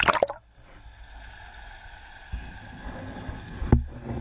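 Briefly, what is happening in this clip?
Underwater ambience picked up by a submerged camera: a steady muffled hiss with a held hum.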